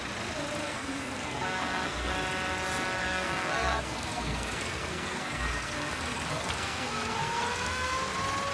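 A siren winding up, its pitch rising over the last three seconds. Earlier, a steady pitched tone is held for about two and a half seconds. Both sound over street and crowd background.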